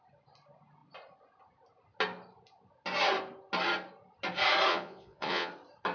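Slotted metal spatula scraping across a steel flat-top griddle, breaking up eggs. There is one faint stroke about half a second in, then about six loud, quick scrapes in the second half.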